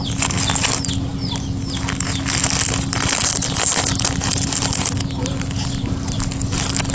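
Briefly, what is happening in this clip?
Puppy chewing and tugging at a thin plastic snack wrapper: irregular crinkling and crackling of the plastic in short bursts, with faint chirps in the background.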